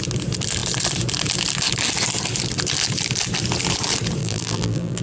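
Foil wrapper of a Fleer Ultra hockey card pack being torn open and crinkled by gloved hands: a continuous dense crackling.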